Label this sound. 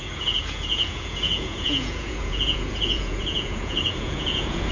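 cricket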